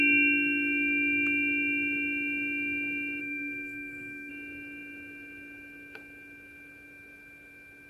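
Crystal singing bowl and metal chime tones ringing out and slowly dying away after a strike: a low steady hum under a few high, pure tones, fading evenly toward silence. A faint tick sounds about six seconds in.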